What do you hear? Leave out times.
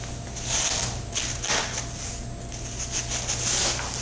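Canvas-and-rubber sneakers scuffing, tapping and knocking on a smooth concrete floor as a shoe is worked off the foot: scattered short scrapes and sharp taps.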